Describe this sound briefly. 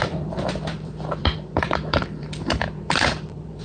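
Kitchen clatter.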